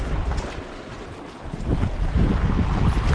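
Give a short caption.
Wind buffeting an action camera's microphone in gusts over the rush of a shallow river running over rocks.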